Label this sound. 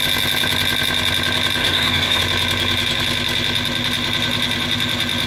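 cotton candy machine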